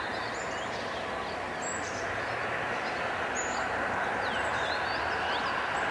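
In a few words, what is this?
train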